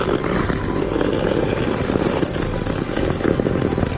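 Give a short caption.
Ice skates scraping and gliding on natural ice in repeated strokes, with sharp clicks from pole tips striking the ice.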